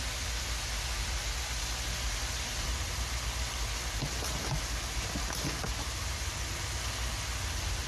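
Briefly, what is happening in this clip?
Pork slices and spring onions sizzling steadily in a stainless steel frying pan.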